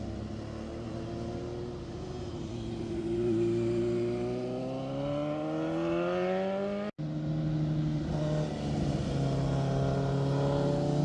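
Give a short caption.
Motorcycle engines passing through a bend one after another.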